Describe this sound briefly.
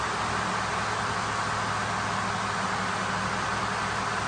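Supercharged, cammed V8 of a 2014 GMC Sierra running steadily on a chassis dyno.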